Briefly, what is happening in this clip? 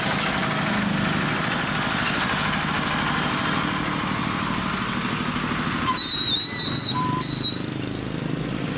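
Dump truck's diesel engine running steadily with the tipper bed raised while a load of sand and rock is tipped out.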